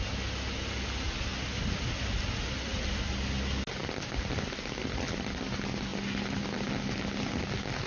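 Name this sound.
rain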